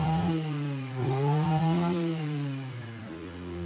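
Kawasaki TG33 33 cc two-stroke brush cutter engine revved at high throttle, its pitch rising and falling twice, then easing down toward idle near the end.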